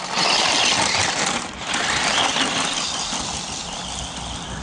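DEERC 9300 1:18-scale RC truck driving over rough ground, its tyres crunching and its chassis rattling. The sound is loudest in the first two seconds, then settles to a steadier, quieter running noise.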